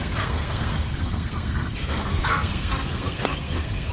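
Waterfowl calling a few times in short arched calls, the clearest about two and a half seconds in, over a steady low rumble on the microphone.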